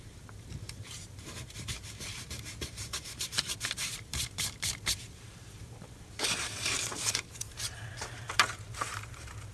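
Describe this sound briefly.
Scrap paper being handled and torn.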